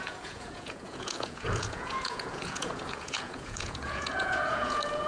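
A cat biting and chewing raw chicken feet, with sharp, irregular cracks as it crunches through the bones. A fainter background sound with a wavering pitch comes in during the last second or two.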